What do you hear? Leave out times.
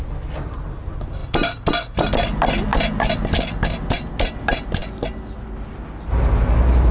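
Wooden pestle pounding garlic and red onion in a wooden mortar.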